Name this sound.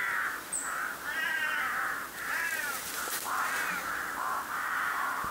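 crow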